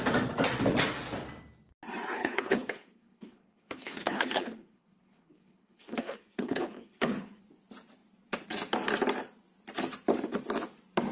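Repeated bursts of quick clattering and tapping on a wooden tabletop, each lasting about half a second to a second with short pauses between.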